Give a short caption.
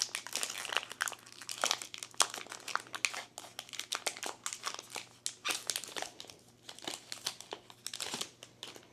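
A foil trading-card booster pack wrapper crinkling and crackling as hands work it and tear it open.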